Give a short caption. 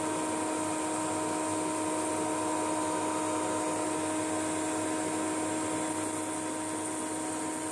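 Kirby G6 upright vacuum running with its hose attachment: a steady motor whine over a high hiss of rushing air.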